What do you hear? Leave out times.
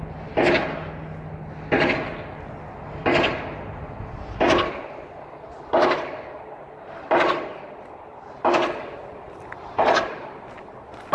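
Pile driver hammering piles for a railroad bridge.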